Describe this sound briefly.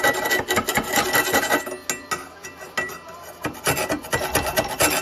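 Wire brush scrubbing slag off a freshly laid flux-core weld on steel plate, in several bursts of quick back-and-forth strokes with short pauses between them.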